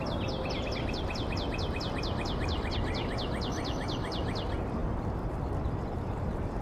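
A small bird singing one fast trill of high, down-slurred notes, about seven or eight a second, lasting about five seconds, over steady background noise.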